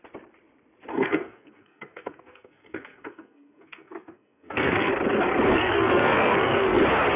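Scattered clicks and knocks, with one louder thump about a second in. About four and a half seconds in, an engine starts abruptly and runs loud and close to the microphone, its pitch shifting slightly as it revs.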